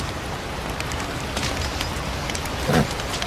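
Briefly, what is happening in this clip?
Soft outdoor ambience with a campfire crackling lightly in scattered small pops. Three short low murmurs or grunts from people are heard.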